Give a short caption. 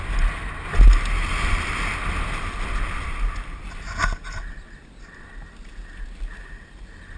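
Downhill mountain bike heard from a helmet camera: steady wind and tyre rush over the dirt trail.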